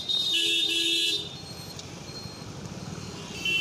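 A vehicle horn honks for about a second, then gives a shorter honk near the end, over the running noise of street traffic.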